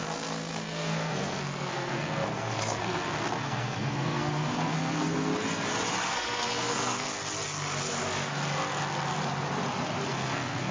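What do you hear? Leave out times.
A pack of Super Late Model stock cars racing around an oval, their V8 engines overlapping and rising and falling in pitch again and again as the cars come past, at a loud, steady level.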